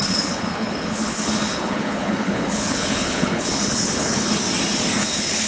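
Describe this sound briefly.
A train running with repeated high-pitched wheel squeal on the rails, coming in several bursts over a steady low rumble.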